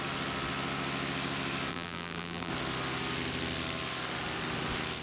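Paramotor's two-stroke engine and propeller running steadily in flight. The sound dips briefly just before the end.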